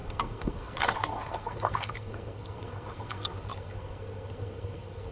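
Light water splashing and trickling at the boat's side, with a run of small crackling clicks in the first half over a steady low hum.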